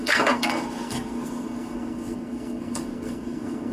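Metal spoon clinking and scraping against a ceramic mixing bowl while stirring brown sugar and cinnamon. A quick cluster of loud clinks comes about a third of a second in, then a few lighter taps, over a steady low background hum.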